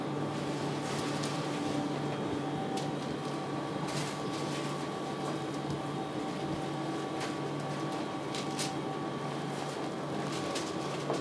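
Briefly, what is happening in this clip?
A machine running with a steady hum of several fixed tones, with light clicks and taps now and then.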